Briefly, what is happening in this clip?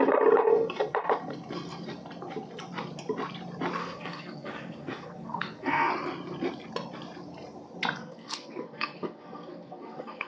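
Close-miked eating of braised chicken and glass noodles: wet chewing with many short clicks of chopsticks against the dishes.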